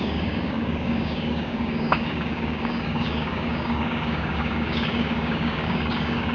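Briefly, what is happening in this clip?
A steady low motor drone, with a bird's short falling chirps repeated over it.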